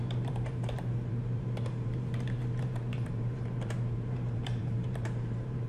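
Typing on a computer keyboard: a run of light keystroke clicks at an uneven pace, over a steady low hum.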